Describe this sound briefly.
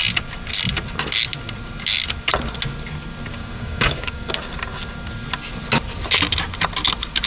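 Hand tools and engine-bay parts being worked.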